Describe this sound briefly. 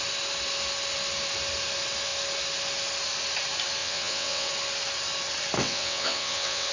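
Homemade transistor-driven Tesla coil running: a steady hiss with a thin, steady hum tone, its discharge lighting a gas-filled bulb held nearby.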